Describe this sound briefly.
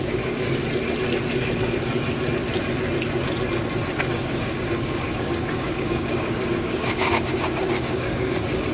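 Large-scale garden model train running on track, heard from a car riding in the train: a steady mechanical hum of the drive and wheels with light rattling.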